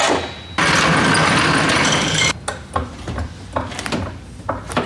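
A loud rush of noise for about two seconds, cutting in and out abruptly, then scattered metallic clicks and knocks as the arms of a two-post car lift are swung into place under the car.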